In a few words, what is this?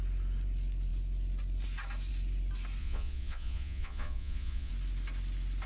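griddle frying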